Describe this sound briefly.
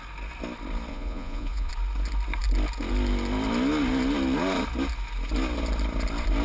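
Dirt bike engine revving up and falling back again and again, with short gaps where the throttle is shut, over constant wind rumble on the microphone.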